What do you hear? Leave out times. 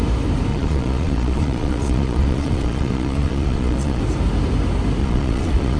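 Steady low rumble inside the cabin of an Airbus A321 airliner: engine and airflow noise heard from a passenger seat.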